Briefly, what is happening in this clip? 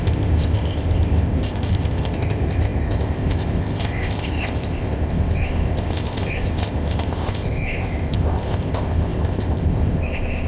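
Outdoor background.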